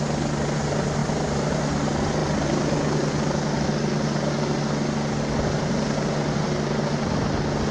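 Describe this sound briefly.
Helicopter flying low overhead: loud, steady rotor and engine noise with a constant low hum.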